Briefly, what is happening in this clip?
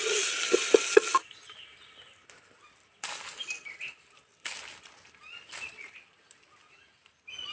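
Sliced onion sizzling loudly in hot oil in a metal pot, with many sharp clicks and scrapes of stirring against the pot.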